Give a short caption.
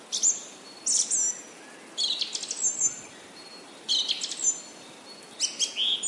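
Birds chirping.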